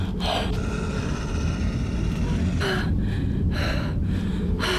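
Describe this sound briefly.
Quick rustling footsteps running through dry leaves over a low rumble.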